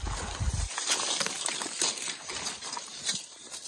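Leaves and twigs rustling and crackling as branches are pushed aside by hand while walking through brush, with scattered small clicks and one sharp snap about two seconds in. A low rumble sits under the first second.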